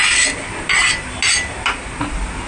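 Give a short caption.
Fried coconut pieces being scraped out of a small aluminium kadai into a steel bowl.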